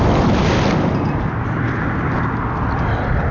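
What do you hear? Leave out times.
A car passing on the adjacent road.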